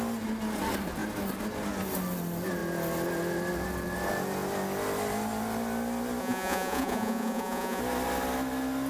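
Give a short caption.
Renault Clio FA7 rally car's engine running hard, heard from inside the cabin.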